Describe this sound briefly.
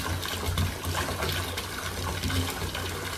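Bath tap running, water pouring from the spout into a partly filled bathtub as a steady splashing rush.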